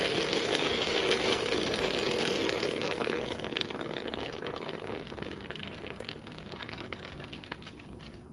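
Water crackling and spattering in a laboratory geyser model, a dense seething hiss that slowly dies away.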